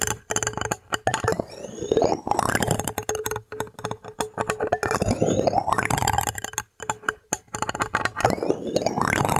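Plastic spoons scraped and tapped against the hard plastic dome of a star projector lamp, making dense clicks and rubbing strokes. A few of the scrapes rise in pitch, and a faint steady hum runs underneath.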